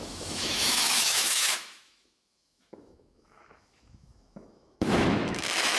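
Consumer fireworks going off. A loud hiss swells for about two seconds, then cuts off abruptly. After a quiet gap, a sudden loud hissing burst begins about five seconds in as a red starburst shell breaks.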